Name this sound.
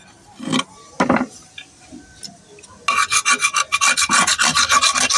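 knife scraping stone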